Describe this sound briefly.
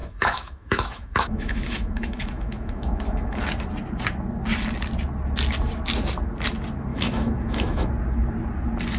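Chicken and vegetables simmering in a pan under a parchment-paper drop lid: faint bubbling with soft crinkles and clicks.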